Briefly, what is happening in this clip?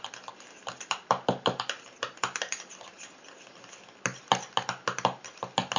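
Small spatula stirring a thick cream in a stainless steel bowl: rapid scraping and clicking against the metal.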